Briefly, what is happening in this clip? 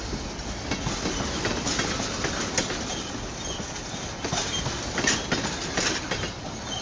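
Montreal Maine & Atlantic freight cars rolling steadily past, their steel wheels clacking over the rail joints.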